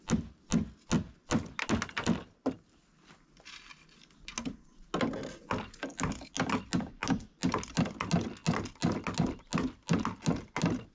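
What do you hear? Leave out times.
Hammer driving nails into wooden door planks.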